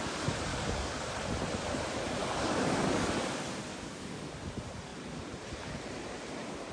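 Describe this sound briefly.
Wind blowing across the microphone.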